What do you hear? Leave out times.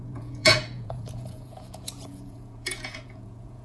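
Metal spoon clinking and scraping against a stainless steel pan and a ceramic plate while fish in sauce is served.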